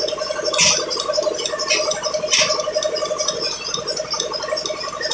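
Milking machine drawing milk from a cow's udder: a steady, fast-pulsing gurgle from the teat cups and claw. Three sharp clicks come in the first half.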